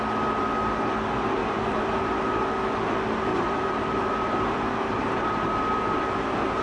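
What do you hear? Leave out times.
JR 205 series 600 electric multiple unit heard from inside the car while running: a steady running noise with a level motor-and-gear whine, the train holding a nearly constant speed.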